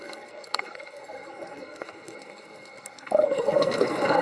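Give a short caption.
Scuba diver breathing through a regulator underwater: a hiss on each inhalation and a bubbling gush on each exhalation, about three slow breaths.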